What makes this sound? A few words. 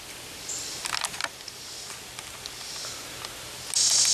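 insects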